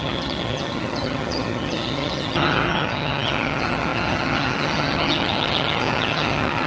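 Steady mechanical running noise of railcars standing at a station, with birds chirping in short repeated calls at first. About two and a half seconds in the sound becomes suddenly louder and fuller, and a faint steady hum runs under it.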